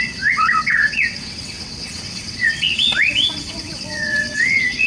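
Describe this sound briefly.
Birds calling in bursts of quick, sharp down-slurred chirps, one run speeding into a fast trill, over a steady high drone of insects.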